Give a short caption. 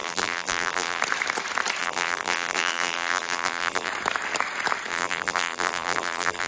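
Theatre audience applauding steadily: a dense patter of many hands clapping.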